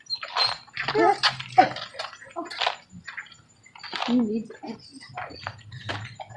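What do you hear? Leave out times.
Rustling, scraping and knocking of a handheld phone being carried while walking, in short irregular bursts, with a few brief spoken words in between.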